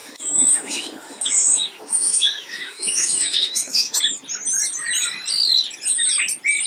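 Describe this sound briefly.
A flock of house sparrows chirping continuously, with many short high chirps overlapping one another.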